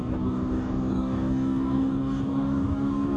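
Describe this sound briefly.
Onboard sound of a Honda sportbike's engine winding down.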